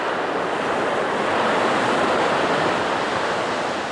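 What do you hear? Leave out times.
Surf breaking on a sandy beach.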